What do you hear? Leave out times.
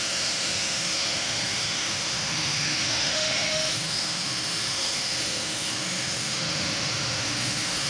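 Small handheld angle grinder with a thin cutting disc running continuously and cutting through stainless steel sheet: a steady motor whine under a loud, hissing cutting noise.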